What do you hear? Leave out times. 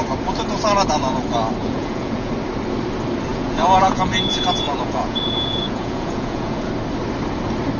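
Steady road and engine noise heard from inside a car cruising through a highway tunnel: a constant low hum with no change in pace.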